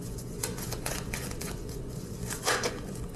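Tarot cards being handled and drawn from the deck: a few soft taps, and one sharper click about two and a half seconds in.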